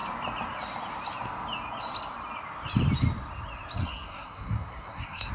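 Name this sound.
songbird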